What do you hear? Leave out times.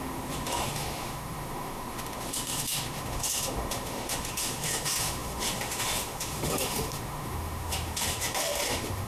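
Stoneware fermenting-crock weights knocking and clinking against the glazed stoneware crock as they are worked loose and lifted out. Irregular scattered clinks and scrapes.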